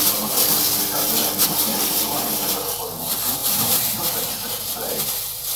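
Gloved hands working raw minced meat: thin plastic food gloves rustling and crinkling with soft squelches as a meatball is shaped around a boiled egg.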